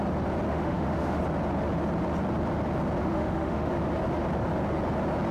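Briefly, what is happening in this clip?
Steady engine and air noise inside an airliner's passenger cabin: loud and even, with a low hum beneath it.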